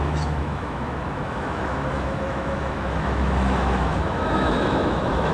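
Steady street traffic noise: a low rumble of cars, slowly growing a little louder.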